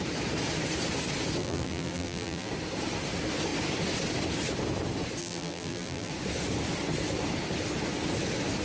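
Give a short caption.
BTPN oil tank wagons of a freight train running past at full speed: a steady, loud rumble and clatter of steel wheels on the rails.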